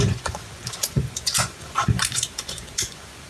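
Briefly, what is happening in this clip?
Hands handling a plastic LED lamp housing: scattered light plastic clicks and taps.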